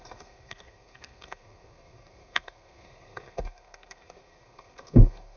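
Mostly near silence, with a few light scattered clicks and a soft knock about five seconds in, from trading cards and packs being handled on a table.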